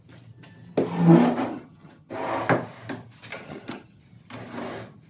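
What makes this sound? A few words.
sander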